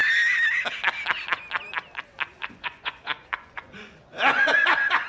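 A man's loud, hearty laughter: a long high "haaa" followed by a rapid run of short ha's, about four or five a second, then another drawn-out burst of laughter near the end.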